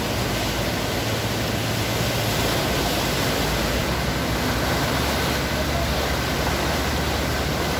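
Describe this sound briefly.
Water released through an irrigation canal's sluice gates, rushing and churning in a steady noise.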